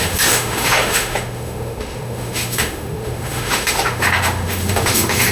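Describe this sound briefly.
Plastic parts bags rustling and small metal parts and tools clicking and clinking as they are handled and set down on the bench, in irregular short bursts, over a faint steady hum.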